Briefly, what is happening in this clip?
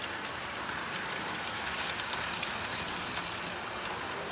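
Model railway freight train rolling along the layout's track: a steady running rumble of wheels on rail with faint scattered clicks.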